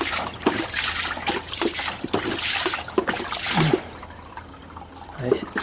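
Water splashing and bubbling in a home fish tank as a plastic bottle is worked through it during cleaning. The sound comes in uneven bursts and drops away for a moment about four seconds in.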